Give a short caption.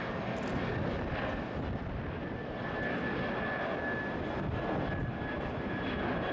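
China Airlines Airbus A330-300 twin-engine jet airliner climbing out after takeoff, its engines running loud and steady at takeoff power. A high engine whine falls slowly in pitch across the pass.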